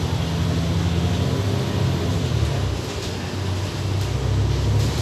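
Alexander Dennis Enviro500 double-decker bus under way, heard from inside the upper deck: a steady low engine and drivetrain hum that eases off a little partway through and then picks up again.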